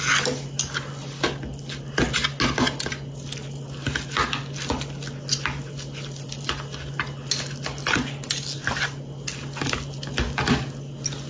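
Metal knife and fork cutting boneless chicken thighs in a plastic bowl, with irregular clicks and scrapes as the utensils hit the bowl.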